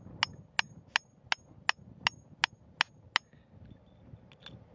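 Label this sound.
hammer and chisel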